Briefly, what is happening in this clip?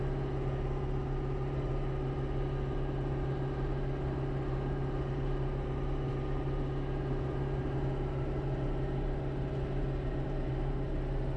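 John Deere 6310 tractor's four-cylinder diesel engine running steadily under load while pulling a seed drill, heard from inside the cab.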